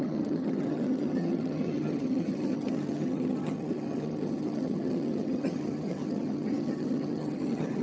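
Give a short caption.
Steady cabin noise of a jet airliner in its climb: the engines and rushing air make an even low rush that never lets up.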